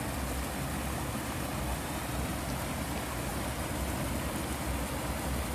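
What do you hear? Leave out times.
Creek water pouring over a small stone weir into a foamy pool: a steady rushing splash.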